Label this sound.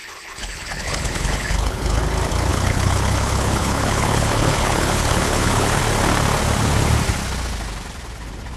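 engine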